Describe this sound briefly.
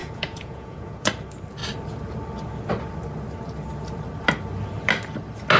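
A metal spoon clinking and scraping against a glass dish and a bowl while chocolate pastry cream is spread and scooped.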